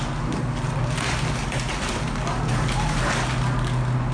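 Thin plastic wrapping rustling and crinkling in irregular bursts as it is pulled off a framed wall clock.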